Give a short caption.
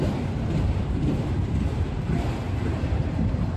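Freight train of autorack cars rolling past: steel wheels rumbling on the rails with a clickety-clack of wheels over rail joints.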